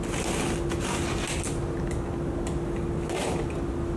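Box cutter blade slicing through plastic wrap and packing tape on a cardboard box, a string of short, irregular scratches and clicks.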